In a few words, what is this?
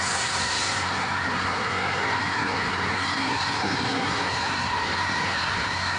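drilling rig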